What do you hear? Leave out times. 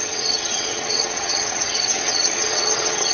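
A chorus of field insects calling.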